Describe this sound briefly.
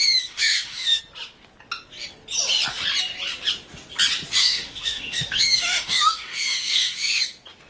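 A flock of conures and other small parrots squawking and chattering all at once: many short harsh calls overlapping without pause, easing off briefly only a few times.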